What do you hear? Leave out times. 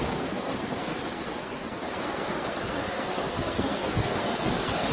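Sea surf breaking over rocks.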